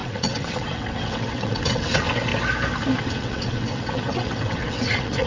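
Food cooking on the stove: a steady sizzling, bubbling hiss with a few faint clicks.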